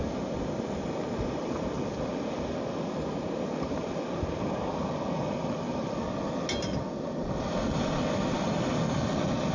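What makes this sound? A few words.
wind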